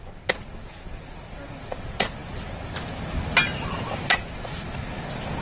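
Steel cleaver striking a wooden chopping board in a few separate, irregular chops, about five sharp knocks with the loudest past the middle.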